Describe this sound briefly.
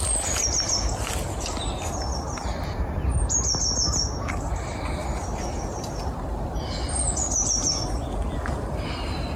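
Small songbirds calling in winter woodland.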